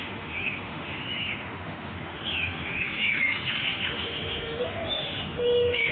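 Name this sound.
owl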